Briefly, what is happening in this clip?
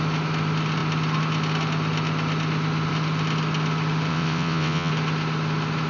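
Boat engine running at a steady speed: a constant, even-pitched drone with a knocking edge that does not change.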